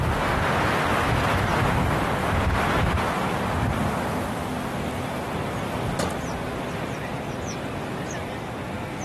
Changhua County, Taiwan - The sound of the wind
The sound of the wind, Zoom H6